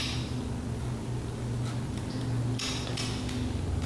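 A few faint snips of small scissors cutting wig lace at the hairline: one at the start and two close together near the end, over a low steady hum.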